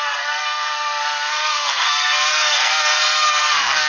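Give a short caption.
A small engine running, its pitch dipping and recovering over and over.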